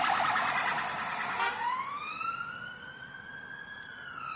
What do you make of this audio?
Soundscapes > Urban
Splott - Ambulance - Carlisle Street
fieldrecording, splott, wales